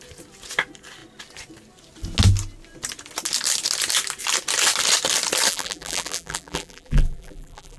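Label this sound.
card pack wrapper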